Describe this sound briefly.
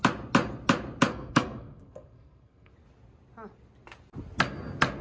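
Steel claw hammer striking the handle of a screwdriver held against a wooden frame, driving it into the wood like a chisel.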